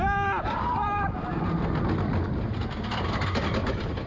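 Hybrid roller coaster train rumbling steadily along its track, with wind on the microphone. Riders' high yells ring out over it for about the first second.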